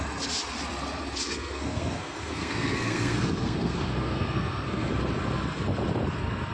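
A motorbike or scooter running steadily under way, with a low engine rumble and road and wind noise. There are two brief high hisses about half a second and a second in.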